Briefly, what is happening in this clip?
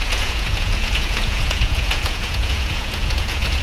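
Steady rain falling: an even hiss of rain with scattered sharp drip clicks, over a continuous low rumble.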